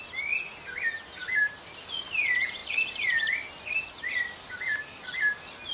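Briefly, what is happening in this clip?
Rufous-bellied thrush singing: a run of short, repeated fluting whistled phrases, joined at times by faster, higher trilled notes.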